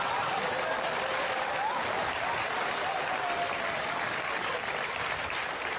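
Studio audience applauding, a dense steady clapping that slowly eases off toward the end.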